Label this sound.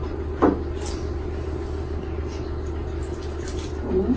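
baby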